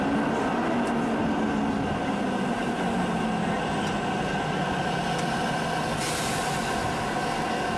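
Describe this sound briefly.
ЭП2К electric locomotive standing at the head of a passenger train, its auxiliary machinery running with a steady hum and whine.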